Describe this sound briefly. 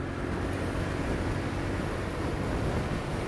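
Motorcycle engine running under way with road and wind noise.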